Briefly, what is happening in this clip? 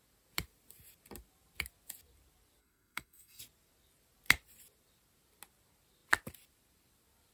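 Diamond painting pen tapping diamond beads onto the sticky canvas.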